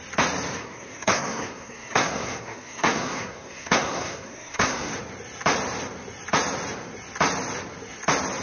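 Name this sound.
pile driver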